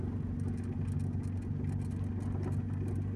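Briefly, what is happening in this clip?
Car being driven, heard from inside the cabin: a steady low engine and road drone that holds level throughout.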